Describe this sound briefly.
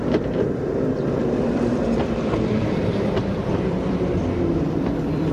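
A Riga-built RVZ-6 two-car tram set passing, its rumble growing louder as it nears.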